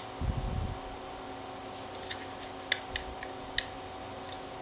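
Plastic housing clips of a MakerBot Smart Extruder being pried apart with a knife blade: a brief low rumble of handling about half a second in, then a few small sharp plastic clicks, the loudest a little before four seconds in.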